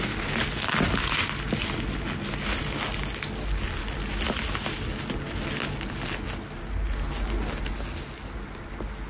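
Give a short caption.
Plastic parcel wrapping and bubble wrap handled and pulled open, crinkling and crackling, with irregular sharp snaps.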